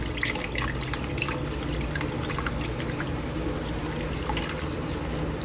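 Stock pouring from a carton into a pan of broth: a steady trickle with small splashes and drips.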